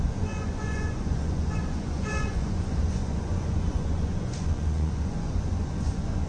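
Steady low rumble of background noise, with a few brief, faint high tones between about half a second and two and a half seconds in.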